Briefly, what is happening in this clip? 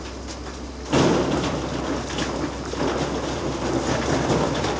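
Large hydraulic excavator working in hard black Jurassic rock: a steady low engine drone.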